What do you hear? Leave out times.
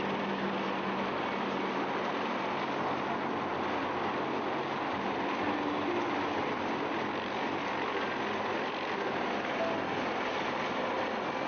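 CH-53E Super Stallion heavy-lift helicopter on the ground with its three turbine engines and seven-blade main rotor running as it taxis: a loud, steady noise.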